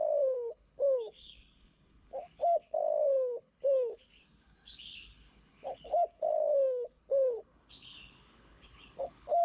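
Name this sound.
dove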